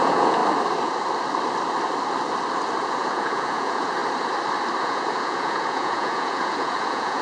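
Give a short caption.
Swollen, muddy forest stream in flood after a downpour, water rushing and splashing steadily.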